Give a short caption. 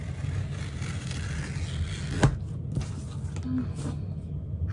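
Scissors cutting waterproof canvas: repeated snips with the blades scraping along the fabric, over a steady low hum.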